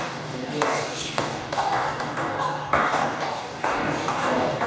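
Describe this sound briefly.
Table tennis balls being struck by rackets and bouncing on the table in rallies: a long run of short, sharp clicks.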